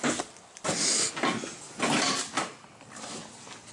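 A few short rustling, scraping noises, one about a second in with a lot of hiss and another around two seconds in.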